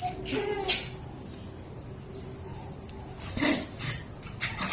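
Two small dogs play-fighting, giving short vocal sounds in three brief bursts: one at the start, one a little past halfway and one near the end.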